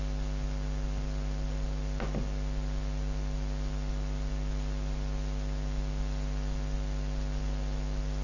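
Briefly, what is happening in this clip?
Steady low electrical mains hum, with three faint clicks.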